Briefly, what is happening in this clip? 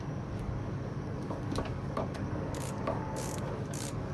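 Quarter-inch drive ratchet clicking faintly as valve cover bolts are tightened down a little at a time.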